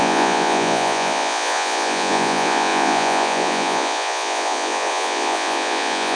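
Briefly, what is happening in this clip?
Ocean surf.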